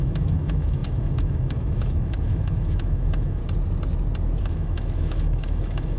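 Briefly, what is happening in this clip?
Steady low rumble of a vehicle on the move.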